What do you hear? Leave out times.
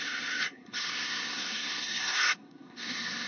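Cordless drill-driver running in short bursts, its motor pitch dropping as each screw draws up tight.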